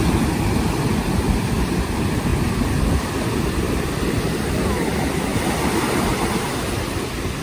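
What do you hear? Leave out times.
Ocean surf breaking and washing up a sandy beach, with a heavy, uneven rumble of wind on the microphone.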